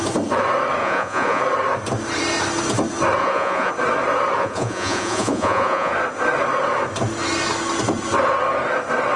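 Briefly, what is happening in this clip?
Takisawa TC-10 CNC lathe running through its program, its 12-station tool turret indexing again and again.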